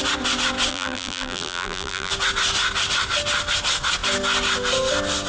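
Stiff scrub brush scrubbing wet, soapy concrete in quick back-and-forth strokes, about six a second, working mold off the floor.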